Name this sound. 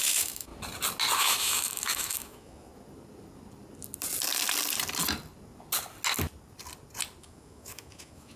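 gravel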